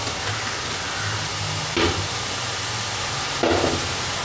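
Murukku deep-frying in hot oil, a steady sizzle. Two sharp metal clinks, about two and three and a half seconds in, come from the perforated steel skimmer knocking against the wok as more pieces go into the oil.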